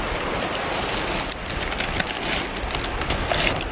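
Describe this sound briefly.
Stiff green leaves rustling and crackling as they are handled and tucked into a bamboo frame as thatch. Quick crisp rustles come one after another.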